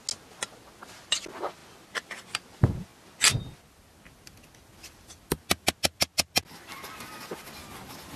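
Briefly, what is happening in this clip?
Small brass sword fittings clinking as a hilt is assembled: scattered sharp metallic clinks.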